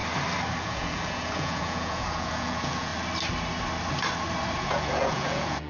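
Steady low hum of kitchen background, with light metal clinks of serving tongs against a pot twice past the middle and a short scraping clatter near the end as spaghetti is served from an enamelled pot into roasted butternut squash halves.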